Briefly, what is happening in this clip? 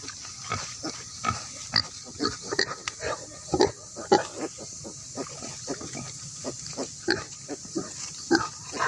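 Native pigs, a sow with her piglets, grunting over and over in short, irregular sounds while they forage in leaf litter, with a steady high hiss underneath.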